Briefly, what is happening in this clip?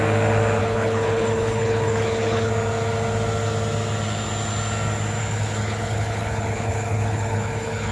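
JR Forza 450 electric RC helicopter hovering: a steady whine from the motor and main rotor.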